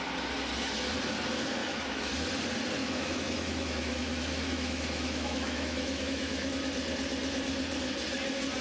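Supercharged V8 in a hot-rod pickup running steadily at idle, loud and even, just after its first start in the truck.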